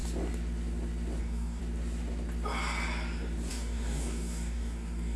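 Steady low hum of a window-type air conditioner running in a small room, with one short breathy hiss about two and a half seconds in.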